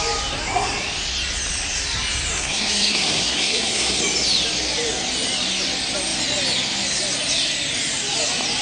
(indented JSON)
{
  "title": "Plaza de Cavana, Nerja - a flock of squeaking birds",
  "date": "2007-12-04 19:21:00",
  "description": "a flock of squeaking birds",
  "latitude": "36.75",
  "longitude": "-3.88",
  "altitude": "27",
  "timezone": "Europe/Madrid"
}